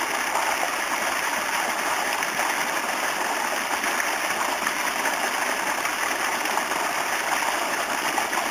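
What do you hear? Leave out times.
Steady, even rushing noise, like running water, with no breaks or separate events.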